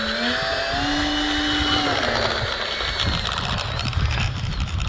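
Electric ducted fan of an E-flite Habu 70mm RC jet spinning up with a whine over a rushing hiss. The pitch steps up and holds, then eases off about two seconds in as the jet starts to taxi, with a low rumble in the second half.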